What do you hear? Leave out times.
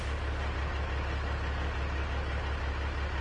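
The Peterbilt 379's CAT C15 diesel runs at raised revs.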